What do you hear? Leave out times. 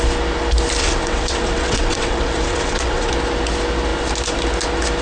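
Three soft thumps of things set down on a table.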